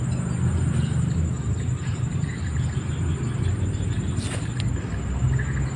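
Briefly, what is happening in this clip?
A low rumble that swells and fades, under a steady high-pitched insect drone.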